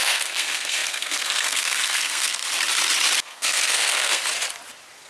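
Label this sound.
crinkling plastic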